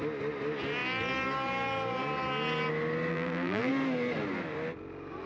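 Snowmobile engine running under changing throttle while riding through snow, its pitch rising and falling, climbing to its highest about three and a half seconds in. About a second before the end it drops suddenly to a quieter, steadier engine sound.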